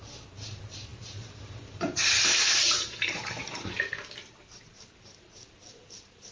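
Double-edge safety razor scraping stubble on a lathered neck in short, faint, repeated strokes. About two seconds in, a tap runs for about a second, a loud hiss of water that tails off.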